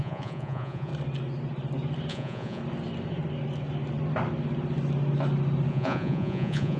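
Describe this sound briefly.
A motor vehicle engine running with a steady low hum.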